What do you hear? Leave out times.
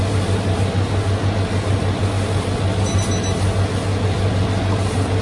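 Steady low hum of bakery machinery running, with a few faint knocks.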